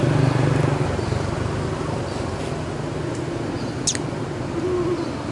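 Steady low rumble of outdoor background noise, with one short high chirp that falls quickly in pitch about four seconds in.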